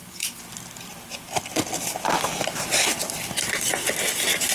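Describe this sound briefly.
Cardboard parts box being opened by hand.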